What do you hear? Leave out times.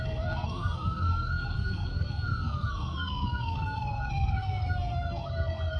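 Two emergency-siren sounds played for a pretend ambulance response, heard over road noise inside a moving car. One is a slow wail that rises quickly, holds.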